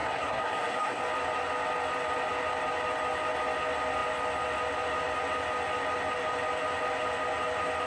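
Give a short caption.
CNC lathe turning a workpiece, its spindle running and the tool in the cut, giving a steady whine made of several held tones over a hiss of cutting noise.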